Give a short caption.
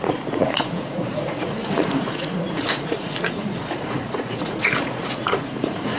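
Close-up mouth sounds of a person eating chicken curry and rice by hand, chewing with frequent short, sharp clicks at irregular intervals.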